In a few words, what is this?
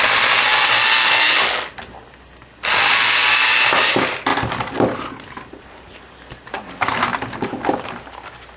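electric screwdriver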